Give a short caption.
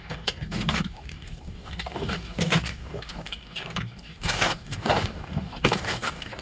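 Sea water lapping and sloshing against the hull of a wooden outrigger fishing boat, with irregular small knocks and clinks of plastic plates and bowls as the crew eat by hand on deck, over a low steady rumble.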